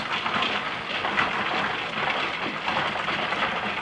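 Rotary rock tumblers running: a steady, dense rattle of stones turning inside the rotating barrels.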